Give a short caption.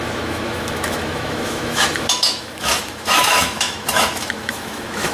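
Metal clinks and knocks of tools and brake caliper parts being handled while the caliper's slide pins and rubber boots are pulled out.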